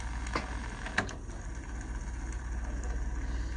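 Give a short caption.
Nakamichi RX-505 cassette deck fast-winding a tape: a steady low motor-and-reel whir with a faint high whine.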